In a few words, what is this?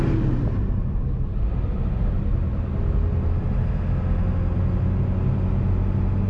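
truck engine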